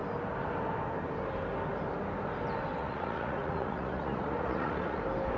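Steady rumble of distant road traffic, with a few faint, brief high bird chirps over it.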